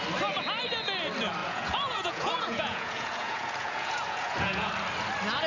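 Basketball game sound: sneakers squeaking on the hardwood court in many short squeals, a ball bouncing, and steady crowd noise in the arena.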